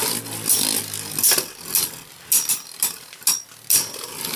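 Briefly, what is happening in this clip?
Two Beyblade spinning tops whirring against the floor of a plastic stadium.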